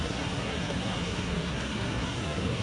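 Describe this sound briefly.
The 2021 Infiniti QX80's 5.6-litre V8 running steadily, with an even rushing noise over it.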